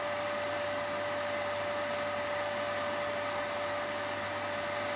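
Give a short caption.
Vax Platinum Power Max carpet washer's suction motor running steadily: a constant rushing hiss with a steady whine.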